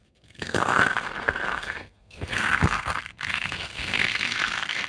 Frosty Crack
Crunching/ Grinding cereal in the palm of my hand onto a plate. Raw audio, no edits. May be background noise.
cereal, cornflake, crack, crush, field-recording, foley, grind, no-edit, raw-audio